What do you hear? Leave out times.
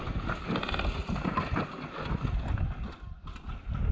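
Footsteps on sandy dirt and the rattle of an airsoft rifle and gear being handled as a player moves quickly between cover. The knocks are irregular throughout.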